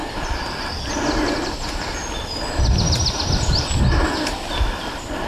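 Mountain bikes rolling over a forest dirt trail, picked up by the rider's camera: a steady rustling rumble broken by heavy low thumps about two and a half seconds in, a second later and near the end. Songbirds sing over it, with a quick high trill about two and a half seconds in.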